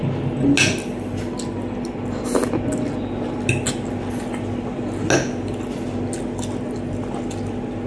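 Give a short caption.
Metal fork and knife clinking and scraping against a glass plate of rice and curry, with chewing between the clinks. A few sharp clinks stand out.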